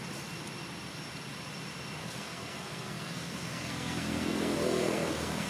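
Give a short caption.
Steady hum of road traffic.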